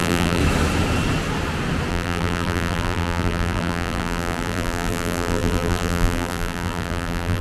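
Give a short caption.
Steady traffic noise from a busy city road, a dense rumble of passing cars and other motor vehicles.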